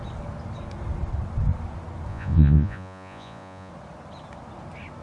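Short bird calls scattered through the field ambience. About one and a half and two and a half seconds in come two low thumps, the second the loudest thing heard.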